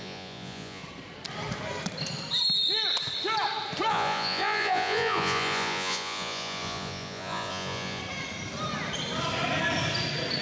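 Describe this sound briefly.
Echoing gym sound of a youth basketball game.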